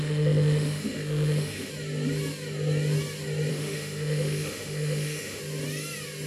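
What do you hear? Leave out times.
Front-loading washing machine running with a wet bath mat in the drum: a steady motor hum with scattered knocks from the load turning.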